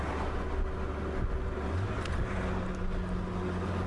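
Honda Gold Wing GL1500's flat-six engine running steadily while riding on the road, with a rush of wind and road noise over it; the engine note steps up slightly about halfway through.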